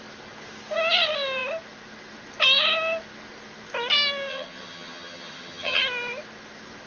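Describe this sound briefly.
Grey tabby cat meowing repeatedly.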